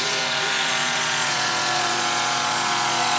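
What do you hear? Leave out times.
An engine revving up and down.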